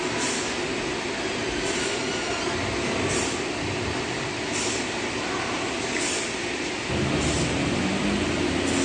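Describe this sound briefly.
Sawmill machinery running steadily.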